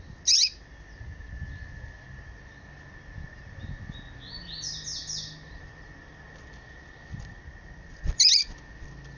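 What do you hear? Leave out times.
Female papa-capim (yellow-bellied seedeater) calls: several bursts of quick, high chattering notes, some pitched higher and some lower, with a few sharp, loud single chips between them.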